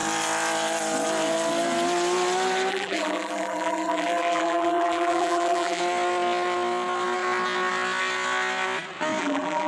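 Porsche 911 GT3 (997) race car's flat-six engine under hard acceleration, its note climbing, with a sharp upshift about three seconds in and a long pull through the next gear; near the end the note breaks off and drops as the car lifts off.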